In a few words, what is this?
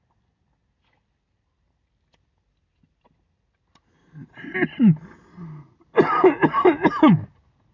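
cough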